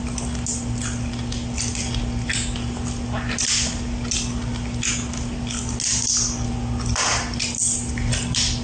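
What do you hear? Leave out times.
Cooked blue swimmer crab being picked apart by hand and eaten: irregular sharp crackles and crunches of shell breaking, with chewing.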